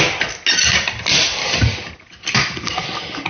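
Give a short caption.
Irregular clicks, knocks and rattles of hands working an FCI MS-2 fire alarm pull station, lifting its cover and gripping the handle.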